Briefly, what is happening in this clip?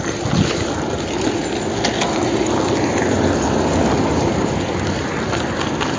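Street noise heard from a moving bicycle.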